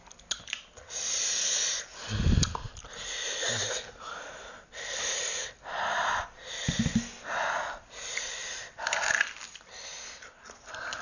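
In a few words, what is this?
breathing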